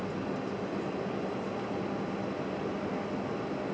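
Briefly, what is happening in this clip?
Steady cabin noise inside a Bombardier CRJ regional jet in flight: the rear-mounted turbofan engines and rushing air, with a constant low hum.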